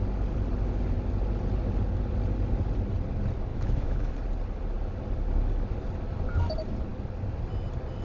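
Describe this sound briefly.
Steady low engine and road rumble inside the cabin of a 2013 Daihatsu Move Custom RS kei car in slow traffic.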